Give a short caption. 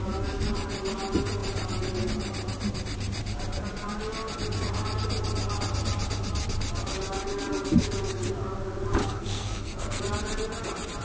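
Coloured pencil shading on paper: a faint, steady scratching of the lead rubbing over the sheet.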